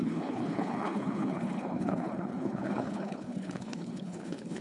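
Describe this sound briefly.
Off-road 4x4 engine working under load.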